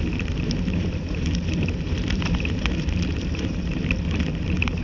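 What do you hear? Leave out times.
Bicycle riding up a rough, gritty lane, heard through a handlebar-mounted camera: a steady low rumble of tyres and wind on the microphone, with many small ticks and rattles scattered throughout.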